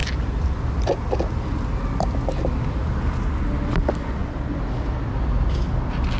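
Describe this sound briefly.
Cats crunching dry kibble from bowls, with short crackly bursts and a few sharp clicks, over a steady low rumble of distant traffic.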